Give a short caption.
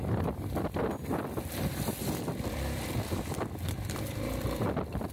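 Yamaha XG250 Tricker's single-cylinder engine running as the bike pushes through tall dry grass, the stalks swishing and slapping against the handlebars and microphone, with wind buffeting the mic.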